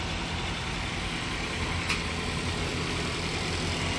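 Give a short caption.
Semi truck's diesel engine running at low speed as the tractor-trailer backs up slowly.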